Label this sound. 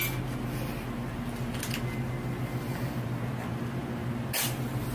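lighter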